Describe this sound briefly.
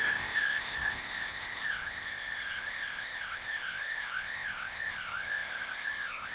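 Handheld power drill boring drain holes through a car tyre's rubber sidewall, its motor whine wobbling in pitch as the bit cuts.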